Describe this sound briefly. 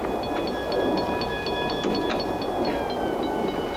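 Passenger railroad car running: a steady rumble with occasional clicks and knocks.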